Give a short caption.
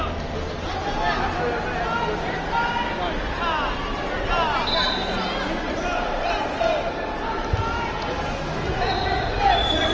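Busy wrestling hall: shoes squeaking on the mats throughout, a few short high whistle blasts.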